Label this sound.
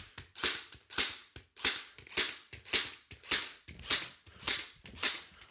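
staple gun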